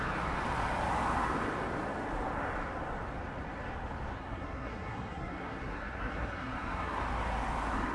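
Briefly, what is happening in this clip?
Road traffic passing close by on the bridge roadway.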